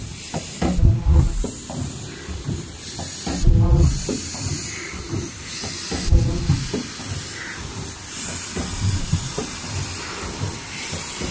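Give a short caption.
Automatic folding-mask production line running: a steady hiss and a dense mechanical clatter.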